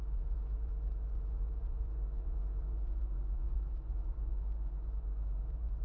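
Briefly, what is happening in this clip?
Cab noise of a diesel pickup truck cruising at highway speed: a steady, loud low drone of engine, tyres and road.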